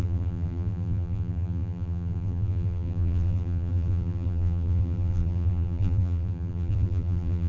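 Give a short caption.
Car driving: a steady low rumble of engine and road noise, with a few faint ticks.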